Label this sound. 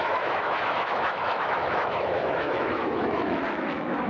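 jet aircraft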